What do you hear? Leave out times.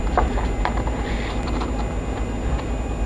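Scissors snipping through craft paper: a few separate short clicks as the blades close, over a low steady hum.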